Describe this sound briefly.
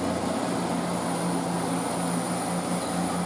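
CrossCountry diesel multiple units moving through the station, their underfloor diesel engines running with a steady low hum and a high whine.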